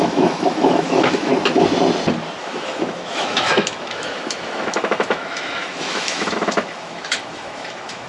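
Close-up eating and handling noises: a fork clicking and scraping on a plate, then a thermos being picked up and set back down, with short runs of rattling clicks.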